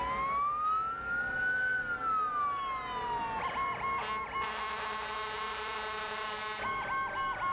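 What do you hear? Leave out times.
Several fire engine sirens sounding at once as the trucks pass. A long siren tone winds slowly down throughout.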